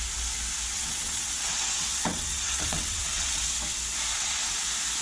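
Ground beef sizzling steadily as it fries in a small saucepan, with a spatula breaking it up and giving a couple of short knocks against the pan about two and three seconds in.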